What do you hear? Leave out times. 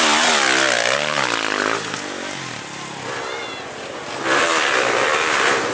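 Dirt bike engine revving hard on a steep climb, its pitch wavering rapidly up and down as the throttle is worked.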